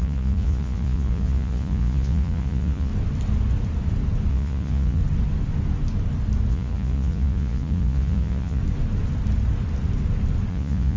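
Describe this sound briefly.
Steady, deep low rumble of a sci-fi room ambience, with a faint rain-like hiss above it and no distinct events.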